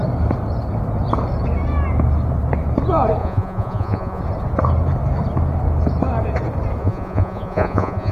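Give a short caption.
Tennis balls being struck by rackets and bouncing on a hard court.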